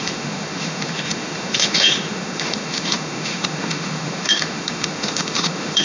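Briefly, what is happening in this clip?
Metal climbing gear clinking: carabiners and trad protection on a harness rack jangle and ring in several clusters of light clicks.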